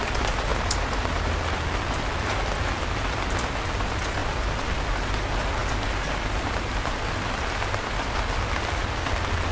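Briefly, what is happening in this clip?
Steady rain falling, with a few single drops landing sharply and distinctly.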